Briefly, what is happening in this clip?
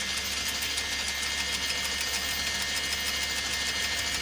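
Electric anchor windlass running steadily, with a low hum and a fast, even rhythm as the anchor chain passes over the bow roller.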